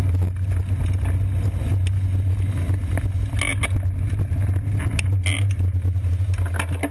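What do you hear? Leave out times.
Loud, steady low rumble of wind and road vibration picked up by a GoPro camera mounted on a moving bicycle's seat post.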